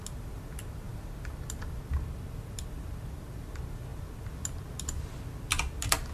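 Sparse computer mouse clicks and light keyboard taps over a faint low hum, with two louder clicks near the end.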